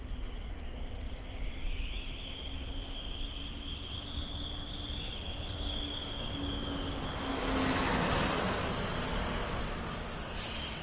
Portland Marina - wind at Portland Marina